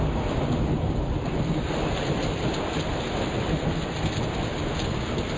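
Heavy rain pouring steadily during a thunderstorm, with a continuous low rumble of thunder under it.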